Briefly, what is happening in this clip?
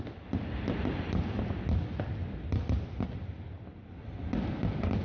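Aerial fireworks display: shells bursting in many sharp bangs in quick, irregular succession over a steady low rumble.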